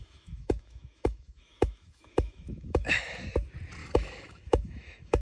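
A stake for tethering a horse being hammered into the ground: about ten steady strikes, roughly two a second, each with a short ring.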